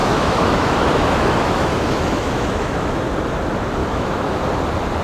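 Ocean surf breaking and washing up the beach: a steady rushing of waves that eases a little after the first couple of seconds.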